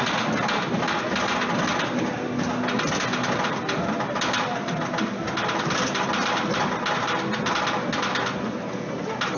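Coin-operated kiddie horse ride running, with a dense, rapid clatter.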